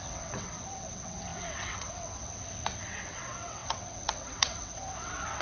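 Many birds calling in a walk-in aviary: short, overlapping chirps, with a few sharp clacks and a steady high-pitched whine underneath.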